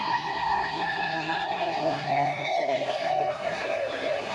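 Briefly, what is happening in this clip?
Nitro-powered radio-controlled model helicopter.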